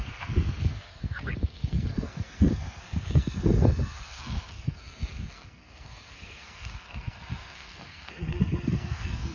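Low, irregular rumbling buffets on the microphone over a steady hiss, typical of wind or handling noise on a phone filming outdoors. They ease off briefly about five and a half seconds in.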